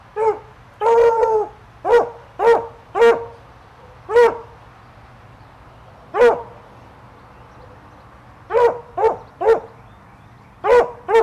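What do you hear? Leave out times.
A dog barking repeatedly.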